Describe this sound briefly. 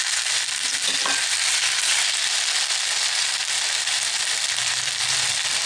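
Food sizzling as it fries in oil in a pot, with a utensil clicking and scraping against the pot as it is stirred.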